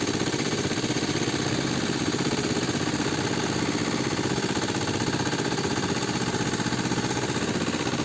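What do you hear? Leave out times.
Small single-cylinder air-cooled engine of a jukung outrigger boat running steadily under way. It is loud and close, and its pitch and level hold even throughout.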